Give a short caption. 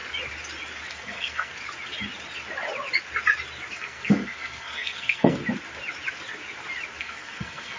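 A large flock of broiler chickens chirping and peeping continuously, many short high calls overlapping into a steady chorus.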